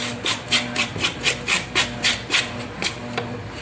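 A spoon scraping the seeds and pith out of a halved green papaya: quick, even, faint scrapes about four a second, stopping shortly before the end.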